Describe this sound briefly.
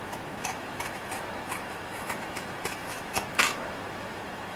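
Pinking shears snipping through felt.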